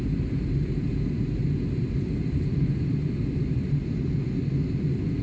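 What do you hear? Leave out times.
Steady low rumble of an airliner cabin in flight: jet engines and airflow heard from inside the cabin, with a faint hiss over it.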